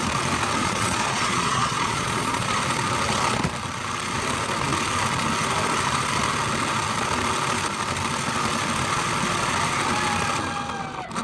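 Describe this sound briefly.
Toy remote-control car's small electric motor and gears whining steadily as it drives, stopping briefly a few times.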